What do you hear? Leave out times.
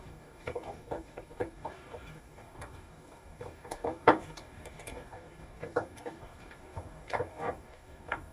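Irregular small clicks and knocks of hands handling screws and the wooden support tool on a CNC 4th-axis rotary unit.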